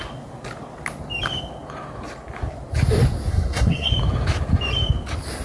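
Short high chirps repeated about once a second, like a small bird calling. A low rumbling joins from about halfway through.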